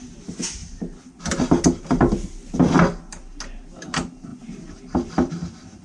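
Irregular clicks, knocks and rubbing as a hex key turns bolts into a black plastic ice-shuttle handle that is handled on a wooden workbench. The loudest clatter comes about one and a half to three seconds in, with a few lighter clicks after it.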